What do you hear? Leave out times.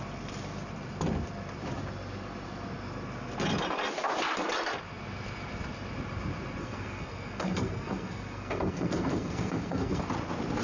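Norba RL200 rear-loader garbage truck's compactor at work: a steady hum of the engine and hydraulics.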